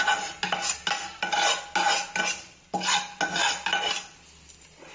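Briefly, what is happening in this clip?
A steel spoon scraping and clinking against a steel bowl and a stainless-steel kadhai as coarsely ground green peas are scraped into the pan, over a light sizzle from the hot pan.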